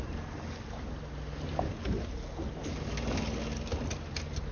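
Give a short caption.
Boat motor running at a steady pitch.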